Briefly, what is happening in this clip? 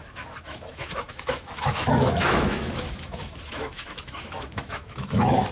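Two dogs play-fighting, panting heavily, with scuffling and a few louder short bursts of noise from the dogs.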